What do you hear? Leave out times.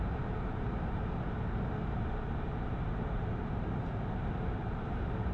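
Steady cabin noise inside a Bombardier CS100 airliner while it taxis: its Pratt & Whitney PW1500G geared turbofan engines at idle, with a low, even rumble and hum.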